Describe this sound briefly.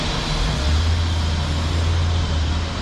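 Steady road traffic on a city street, with vehicles passing.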